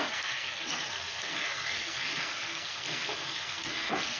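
Chicken pieces and freshly added tomato frying in oil in a black kadai: a steady sizzle, with two short, louder sudden sounds, one just after the start and one about four seconds in.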